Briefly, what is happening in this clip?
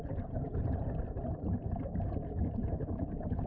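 A scuba diver breathing through a regulator underwater. Short hissing inhalations alternate with long, loud rumbling bursts of exhaust bubbles, about four breaths in all.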